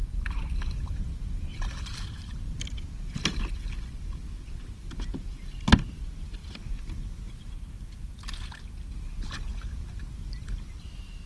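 Handling noises on a plastic sit-on-top kayak: scattered knocks and clicks, with one sharp knock about five and a half seconds in, over a steady low rumble of wind and water.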